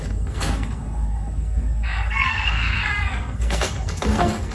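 A rooster crowing once, about one and a half seconds in, a single call lasting a second and a half.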